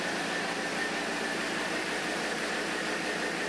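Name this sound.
motorcycle engine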